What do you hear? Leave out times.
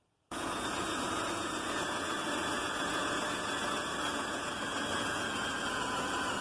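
Cordless drill boring a pilot hole for a self-tapping screw through sheet steel.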